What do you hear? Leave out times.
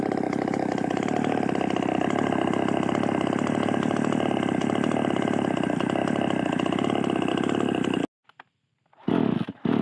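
Motoyama Black two-stroke chainsaw running steadily, unloaded, through an exhaust rebuilt with a homemade silencer made from a milk can.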